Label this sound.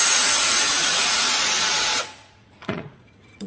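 air ratchet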